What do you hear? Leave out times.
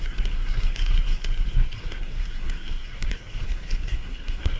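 A mountain bike in motion, with wind buffeting the camera's microphone as a steady rumble, a steady high whir, and frequent small clicks and rattles.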